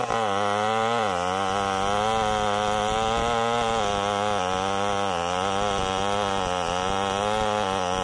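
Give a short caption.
Stihl 070 chainsaw, a big two-stroke, running at full throttle while cutting into a large hardwood trunk, its pitch wavering as the load on the chain changes.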